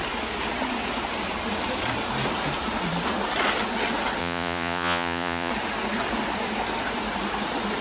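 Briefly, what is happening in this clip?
Small waterfall cascading down a rock face into a pool.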